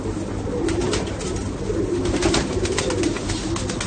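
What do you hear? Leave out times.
Many domestic pigeons cooing together in a loft, a continuous overlapping low warbling murmur.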